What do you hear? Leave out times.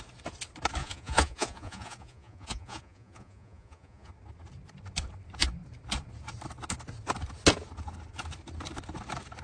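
Handling noise from fire alarm cable being worked into a plastic ceiling electrical box: scattered clicks, taps and rustling of wires against the box, with a few louder knocks.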